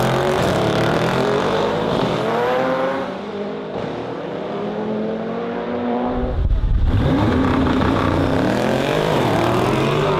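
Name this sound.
car engine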